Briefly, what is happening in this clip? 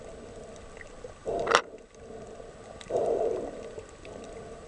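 Muffled water noise picked up by a camera in an underwater housing.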